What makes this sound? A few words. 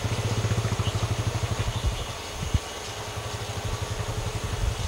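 vehicle engine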